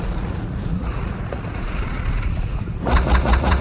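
Mountain bike rolling fast down a dirt trail: a steady rumble of tyres and rushing wind on the camera microphone, then near the end about a second of rapid clattering knocks as the bike slams through rough ground and the RockShox Pike fork bottoms out hard.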